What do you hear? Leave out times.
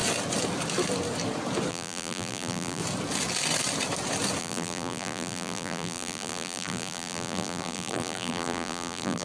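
Kittens play-fighting: faint, irregular scrabbling, pattering and scratching of paws and claws on a shaggy rug and a straw scratching toy.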